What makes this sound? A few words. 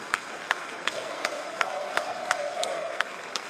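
applause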